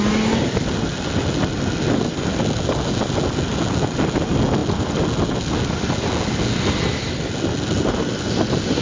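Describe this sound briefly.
Steady wind rush on the microphone of a camera riding on a moving bicycle, mixed with traffic noise.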